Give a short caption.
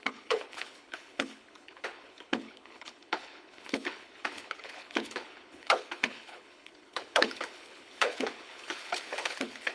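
Dry slashed bamboo and leaf litter cracking and snapping.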